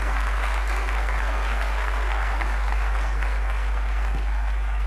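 Audience applauding: steady clapping from a large hall crowd that dies down near the end.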